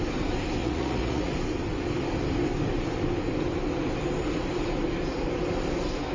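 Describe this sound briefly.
Cabin running noise of a Metro-Cammell M-Train on Hong Kong's MTR Island Line, travelling through a tunnel: a steady rumble with a steady low hum over it.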